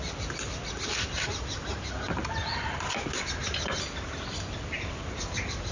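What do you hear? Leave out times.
Irregular clicks, knocks and rustling of vegetable preparation: a knife cutting and scraping white bitter gourd over a wooden chopping board, and hands handling leafy greens in a woven bamboo basket. A few knocks stand out louder than the rest.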